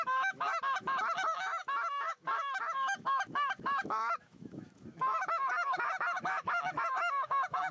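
Canada goose calls blown by hunters: rapid, loud honks and clucks, several a second, from more than one call, with a brief lull about halfway through.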